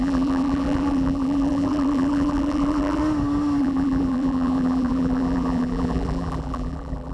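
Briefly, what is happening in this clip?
Honda CB600F Hornet's inline-four engine under way on a mountain road.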